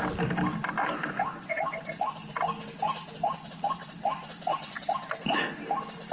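White-breasted waterhen (ruak-ruak) calling: short notes repeated evenly at about two to three a second, with light rustling and a few sharp clicks, and one knock near five and a half seconds in.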